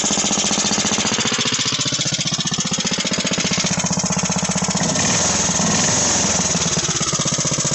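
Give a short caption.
8 hp Briggs & Stratton single-cylinder engine running steady and loud, started cold without choke and running strong.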